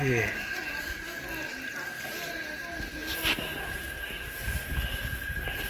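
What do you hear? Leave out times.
Outdoor street ambience with faint, indistinct voices and a steady high-pitched whine throughout.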